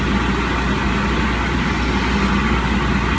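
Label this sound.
keyboard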